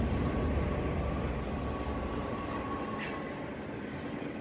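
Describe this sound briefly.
Freight train of open-top freight cars rolling past close by: a steady rumble of steel wheels on the rails with light clicking over the joints.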